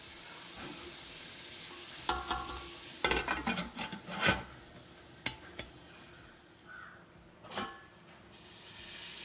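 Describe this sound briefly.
Sliced onions sizzling in oil in an aluminium pot, stirred with a wooden spatula that knocks and scrapes against the metal.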